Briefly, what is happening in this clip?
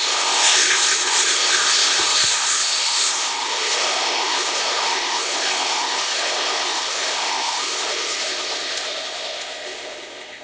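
A few small handling clicks.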